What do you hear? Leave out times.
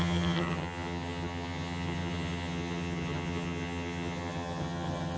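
Diesel engine of a 1998 L&T Case backhoe loader running as the machine pushes and scoops soil with its front bucket. The engine note steps up and down in pitch several times.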